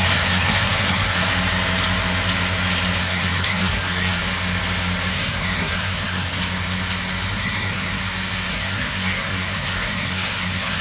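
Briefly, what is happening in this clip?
Case IH tractor's diesel engine running steadily as it pulls a Claas Variant 350 round baler, the drone slowly growing fainter as it moves away.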